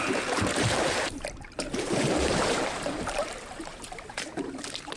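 Water splashing as a sea kayak capsizes for a roll attempt, followed by quieter sloshing, trickling and drips while the boat floats upside down. The splashing is loudest in the first second or so.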